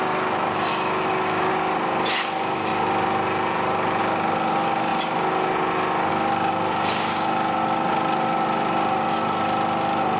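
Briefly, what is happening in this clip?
Hydraulic metal scrap baling press running: a steady hum from its motor and hydraulic pump.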